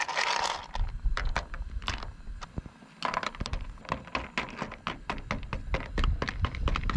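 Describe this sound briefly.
Cockle shells clicking and clinking as they are picked out of a bowl and dropped into a pan of curry sauce.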